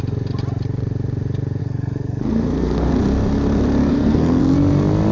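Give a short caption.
Hammerhead 250 go-kart's 250 cc engine, heard from the seat while driving.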